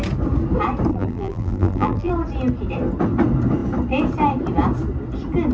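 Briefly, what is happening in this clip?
JR Yokohama Line E233-series electric train pulling away and gathering speed, heard from the driver's cab: a low running rumble that grows louder, with clicks as the wheels pass over rail joints and points.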